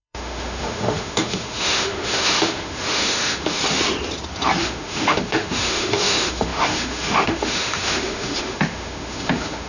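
Wooden drill-stand jig being slid and tilted by hand: wood-on-wood rubbing and scraping swishes with scattered sharp clicks and knocks. The rotary tool's motor is not running.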